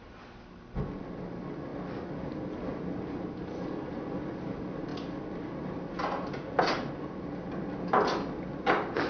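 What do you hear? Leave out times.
A lead-melting pot's heat source being fired up.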